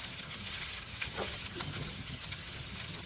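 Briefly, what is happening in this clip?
Beef intestines (gopchang and daechang) sizzling in their own fat on a round griddle pan.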